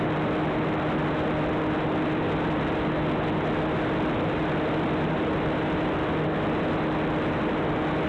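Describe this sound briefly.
Electric motor and propeller of a fixed-wing FPV model plane running steadily under heavy wind rush, heard through the plane's onboard microphone.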